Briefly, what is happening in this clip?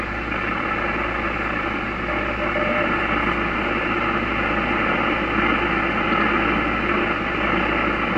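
Static hiss from an Icom IC-746Pro HF transceiver's speaker as it is tuned across the 40-metre and 20-metre sideband bands, with no readable stations: poor band conditions.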